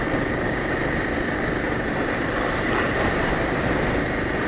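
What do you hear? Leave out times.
Motorcycle engine running steadily while riding at moderate speed, mixed with steady wind rush on the on-board microphone.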